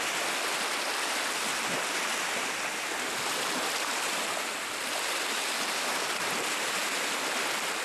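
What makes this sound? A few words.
waves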